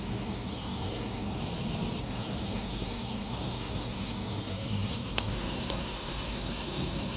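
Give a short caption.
Steady, high-pitched insect chorus that runs on unbroken.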